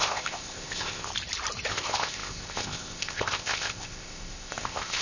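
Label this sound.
water splashing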